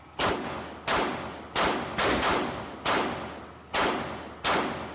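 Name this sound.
handgun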